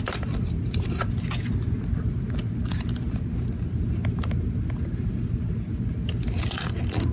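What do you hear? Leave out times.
Close handling noise.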